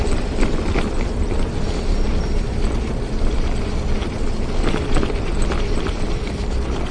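Bicycle ride on a sand-covered path: a steady wind rumble on the microphone, with irregular clicks and rattles from the bike over the bumpy, sandy surface.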